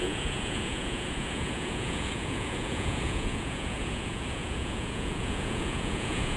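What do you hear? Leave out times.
Steady rushing of breaking surf over a river bar, with wind buffeting the microphone.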